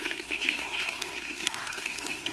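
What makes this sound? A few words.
frying fish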